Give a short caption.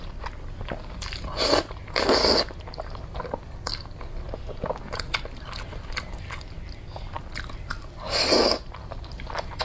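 Close-miked eating of jajangmyeon, thick wheat noodles in black bean sauce: chewing with wet mouth clicks.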